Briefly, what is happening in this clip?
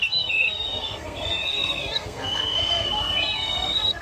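Whistles blown again and again over crowd chatter.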